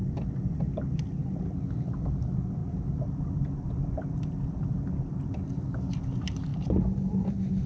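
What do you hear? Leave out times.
Steady low rumble of wind and water around the boat.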